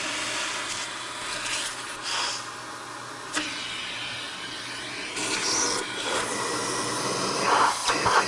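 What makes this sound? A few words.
vacuum cleaner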